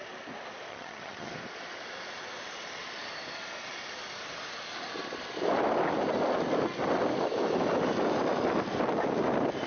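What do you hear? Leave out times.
Outdoor city-square ambience with a steady traffic hum.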